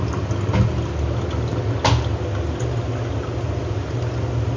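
A steady low hum with two short, sharp knocks, the louder one about two seconds in.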